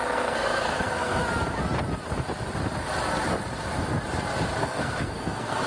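Eurocopter EC135 air ambulance helicopter taking off and climbing away close overhead. The turbines give a high steady whine, strongest in the first couple of seconds, over rotor noise and rotor downwash buffeting the microphone.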